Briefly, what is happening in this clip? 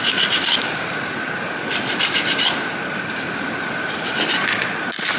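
A knife blade scraping and whittling a long wooden drill shaft, in about six short bursts of quick strokes, each ending in a sharp click.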